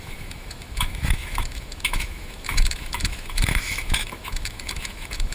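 Footsteps on a gravel-strewn stone floor and paving: irregular crunches and sharp taps, the loudest a little under three and a half seconds in.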